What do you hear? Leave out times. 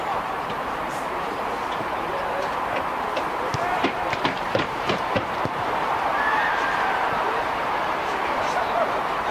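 Indistinct shouts and chatter of players across an outdoor football pitch over a steady background hum.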